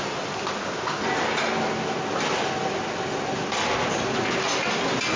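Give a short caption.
Stainless-steel sheet pans and a rack trolley clattering as they are loaded into a commercial combi oven: irregular metallic clanks and knocks.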